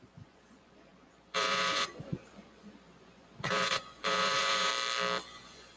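Loud electrical buzz through the PA system, cutting in and out three times (a half-second burst about a second in, then two more near the end, the last about a second long), while a microphone cable is handled and connected: the hum of a microphone plug or lead being connected.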